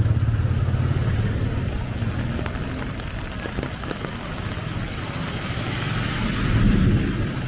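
Steady hiss of heavy rain on a street, with the low rumble of motor-vehicle engines close by; a vehicle passes louder near the end.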